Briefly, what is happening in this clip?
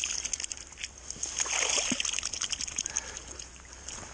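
Water sloshing and splashing in the shallows.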